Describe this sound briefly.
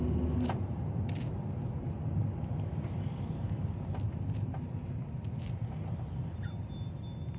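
Iveco Daily route minibus driving, heard from inside the cabin: a low engine hum with road noise.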